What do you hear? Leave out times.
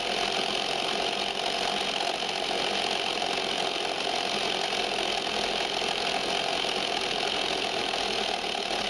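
Electric motor and gearbox of a Tamiya Ford F-350 radio-controlled truck whining steadily as it drives over loose gravel, picked up by a camera mounted on the truck's hood, with the tyres' gravel noise underneath.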